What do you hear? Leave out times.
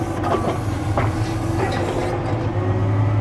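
Valtra Versu T213 tractor's six-cylinder diesel running hard under ploughing load.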